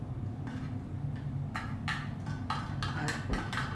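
A plastic utensil scraping and tapping inside a metal tuna can as chunk tuna is dug out: a run of short scrapes and clicks, faint at first and quicker and louder from about halfway through.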